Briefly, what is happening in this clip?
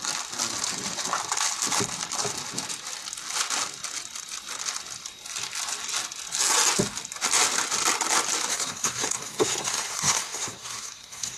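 Thin clear plastic packaging bag crinkling as hands handle it and tear it open.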